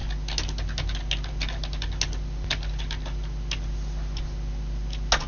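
Typing on a computer keyboard: an irregular run of key clicks, with one louder key press near the end, over a steady low electrical hum.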